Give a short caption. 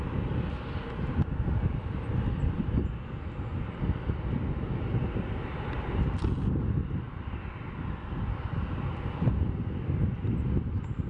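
Airbus A330-200's Pratt & Whitney PW4168A turbofan engines running at taxi power as the airliner rolls past, a steady jet rumble.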